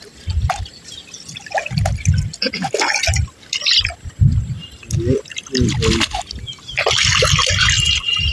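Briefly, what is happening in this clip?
Irregular wet splashing and squelching of hands and feet in shallow water and mud as a fishing net is worked by hand, with scattered low thuds and clicks.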